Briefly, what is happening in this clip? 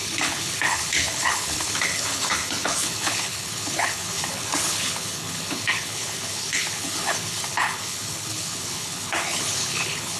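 Chopped onions sizzling in hot oil in a pan, with a steady hiss that rises as they go in. A plastic spoon stirs them, clicking and scraping against the pan.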